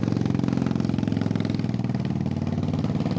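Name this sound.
scooter exhaust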